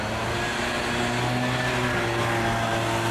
Park Ave, Baltimore, MD, USA - Leaf blower and traffic
A recording of someone using a leaf blower nearby as well as the sounds of local traffic. Recorded using the onboard H4n condensor microphones.